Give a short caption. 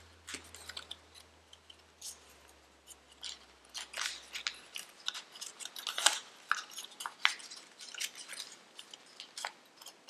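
Sheet of thin origami paper crinkling and crackling in short, irregular bursts as fingers crease, squeeze and shape a folded model.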